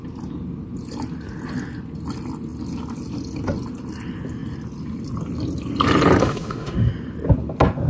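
Washing machine running with water sloshing and dripping in its drum, with a few sharp knocks between about six and seven and a half seconds in.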